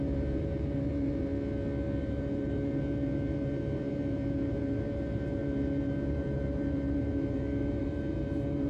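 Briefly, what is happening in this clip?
Boeing 757-300's jet engines running steadily during the climb after takeoff, heard inside the cabin beside the wing: a loud, even drone with a low hum and a few held tones.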